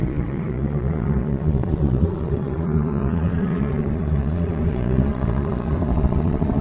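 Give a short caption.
Police helicopter circling overhead: a steady rotor chop with engine drone.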